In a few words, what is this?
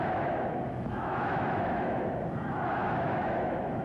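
crowd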